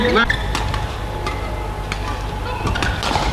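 A player's shout, held for about half a second and dropping in pitch as it ends, then the hush of the hall with a few faint clicks near the end.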